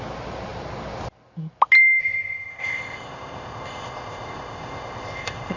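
A single bright ding about one and a half seconds in: one clear, high tone with a sharp start that fades away over about a second, over faint room tone.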